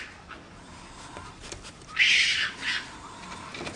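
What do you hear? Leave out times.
Meerkats calling: short high squeaks and chirps.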